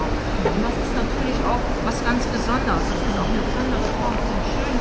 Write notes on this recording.
inside the dom cathedrale in the early afternoon. a guard explains the new richter window to a group of older people